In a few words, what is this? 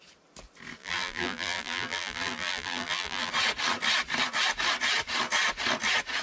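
handsaw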